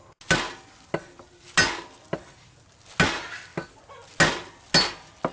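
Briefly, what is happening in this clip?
Steel cleaver chopping garlic cloves on a thick round wooden chopping block.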